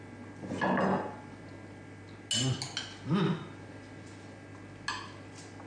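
Cutlery clinking and knocking against dishes as salad is spooned into a bowl and chicken is carved on a board: a scattering of short clinks and knocks, the sharpest about two seconds in.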